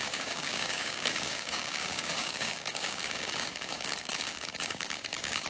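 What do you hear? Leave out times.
Toon Town 500 g fountain firework by Smoking Alien spraying sparks with a loud, steady rushing hiss.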